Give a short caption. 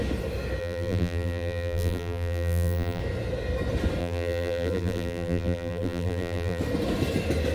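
Union Pacific intermodal freight train's loaded well cars rolling past: a steady rumble and rattle of steel wheels on rail.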